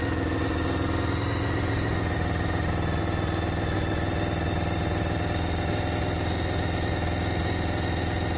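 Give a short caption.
Honda VFR750's V4 engine idling through a Delkevic aftermarket silencer as it warms up after a cold start.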